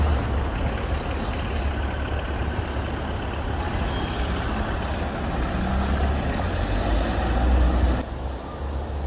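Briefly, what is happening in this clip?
Street traffic at a city intersection.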